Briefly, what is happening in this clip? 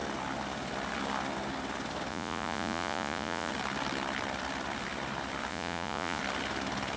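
Helicopter running steadily on the ground, its rotor turning.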